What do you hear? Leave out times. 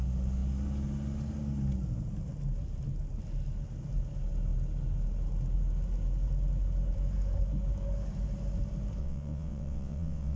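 Car engine and road noise heard from inside the cabin while driving, a steady low rumble.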